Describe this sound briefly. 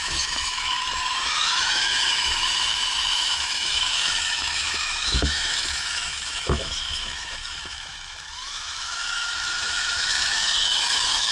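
Traxxas Slash RC short-course truck's electric motor and gears whining, the pitch rising and falling with the throttle, over a steady hiss of tyres on wet pavement.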